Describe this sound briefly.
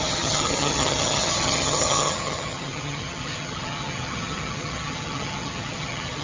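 A 2006 Ford Focus's four-cylinder engine idling steadily.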